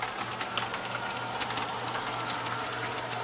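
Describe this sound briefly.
LGB G gauge model locomotive running along the track: its electric motor and gears whine steadily, with scattered clicks of the wheels on the rails.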